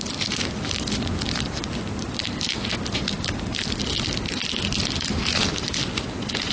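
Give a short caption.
Paper wrapper of a mini Tootsie Pop crinkling and tearing as it is picked off by hand.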